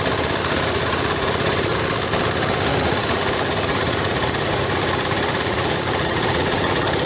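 Log wood-crushing machine (wood shredder) running steadily, with a dense, even mechanical noise from its drive and rotor.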